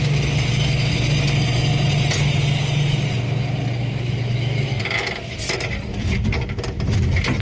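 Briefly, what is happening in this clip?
Backyard roller coaster climbing its lift hill.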